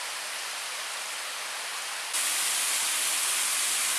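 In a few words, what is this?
stream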